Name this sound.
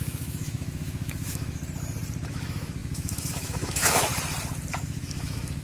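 cast net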